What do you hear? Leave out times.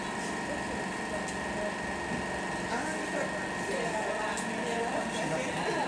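Indistinct voices talking quietly over a steady machine hum made of several held tones.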